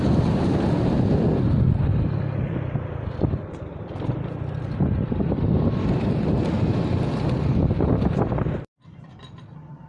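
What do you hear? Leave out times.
Wind on the phone's microphone and engine and road noise from riding along a road on an open vehicle, most likely a motorbike. It is loud and steady.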